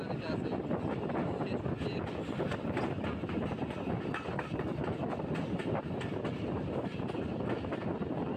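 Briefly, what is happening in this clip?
Passenger train of PT INKA-built coaches rolling past close by: a steady loud rumble of steel wheels on rail, with a stream of rapid clicks as the wheels cross rail joints.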